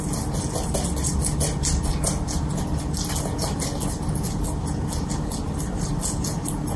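Rabbits chewing crisp leafy greens (cilantro and napa cabbage): faint, rapid crunching clicks, several a second, keeping on without a break.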